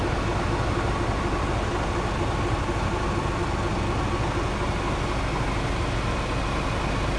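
Scania R450's 13-litre straight-six diesel idling steadily, heard from inside the cab.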